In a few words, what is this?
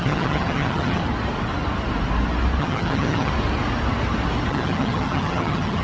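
ambient noise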